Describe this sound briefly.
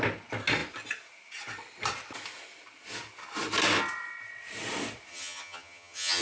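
Parts of an Evolution R255 SMS sliding mitre saw being handled and fitted together by hand: the saw head going onto its base and rails. A run of knocks and clicks of plastic and metal parts.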